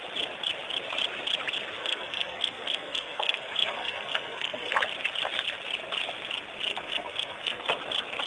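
Night insects chirping in a steady chorus that pulses about five times a second, with a couple of faint knocks partway through.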